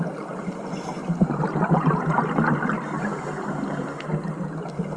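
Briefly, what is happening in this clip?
Scuba diver's regulator breathing underwater.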